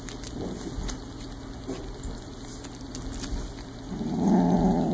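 Silver Bengal kitten playing with a toy: faint scuffles and taps, then a low growl of about a second starting about four seconds in.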